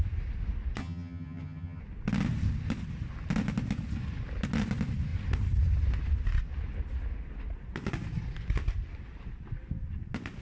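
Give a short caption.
Daytime aerial fireworks shells bursting overhead.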